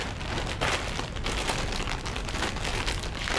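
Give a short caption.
Clear plastic packaging bag crinkling as it is handled and pulled open.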